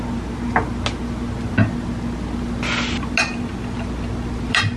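A handful of light, sharp clicks and knocks at uneven spacing, as of small objects being handled and set down, the last two loudest near the end, with a brief hiss about two and a half seconds in.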